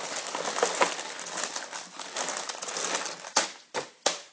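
Rustling and crinkling of objects being handled close to the microphone, then four sharp knocks in quick succession near the end.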